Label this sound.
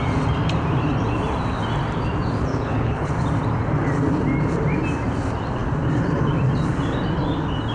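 bird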